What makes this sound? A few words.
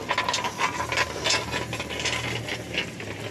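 intro sting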